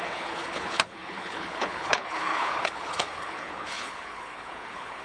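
Rummaging in a plastic wheelie bin with its lid lifted open: a handful of short sharp knocks and clicks over a steady traffic-like background hum.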